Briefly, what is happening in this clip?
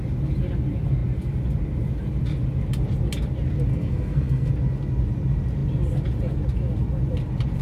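Steady low rumble of a moving vehicle heard from inside, with faint steady tones above it and occasional light clicks.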